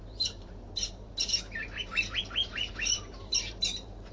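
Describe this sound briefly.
Lovebirds chirping.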